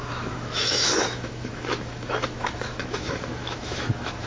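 A man chewing a mouthful of napa-cabbage kimchi wrapped around steamed pork belly: short, irregular mouth clicks, with one louder noisy bite about a second in.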